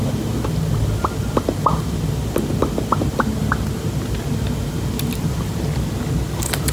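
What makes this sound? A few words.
lips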